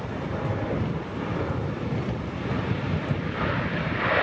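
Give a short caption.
Lockheed C-130J Hercules flying past low.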